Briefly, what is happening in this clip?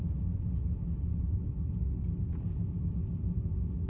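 Cabin noise of an Airbus A350-1000 taxiing.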